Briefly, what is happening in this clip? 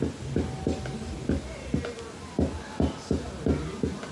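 Dry-erase marker writing on a whiteboard.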